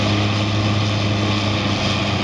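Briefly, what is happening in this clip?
Vermeer HG4000TX tracked horizontal grinder regrinding ground wood material, its diesel engine and mill running steadily with an even low hum under a dense grinding noise.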